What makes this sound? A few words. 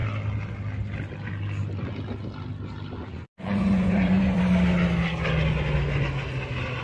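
aircraft engine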